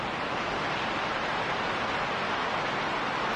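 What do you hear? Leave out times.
Steady rain and wind as a constant, even hiss with no separate drops or gusts standing out.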